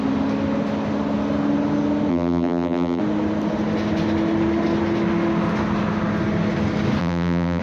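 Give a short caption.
Cabin sound of an AKSM-321 trolleybus under way: the electric traction drive whines over a steady hum and road noise.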